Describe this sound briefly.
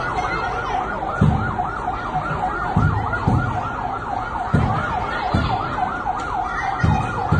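Fire truck siren sounding continuously, a fast two-tone warble that repeats without a break.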